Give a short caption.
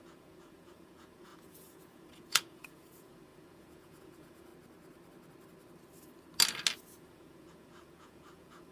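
Paper blending stump rubbing over coloured pencil on card stock in faint, short scratchy strokes.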